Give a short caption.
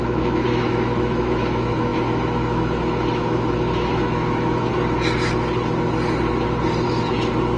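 Frigidaire over-the-range microwave oven running with a steady electrical hum and fan drone while heating food in an aluminum tray, with no arcing or sparking crackle from the metal.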